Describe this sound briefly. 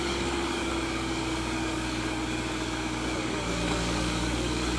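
Diesel engine of an ACE 12XW hydra crane running steadily while the crane raises its boom, with a steady whine over the engine sound.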